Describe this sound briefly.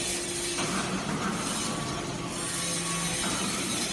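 Hydraulic metal-chip briquetting press running: steady, loud machine noise from its hydraulic power unit.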